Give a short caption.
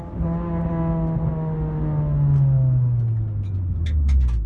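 Honda B18 four-cylinder engine, breathing through a velocity stack fed through the headlight insert, heard from inside the Civic's cabin while driving. The revs hold and climb a little.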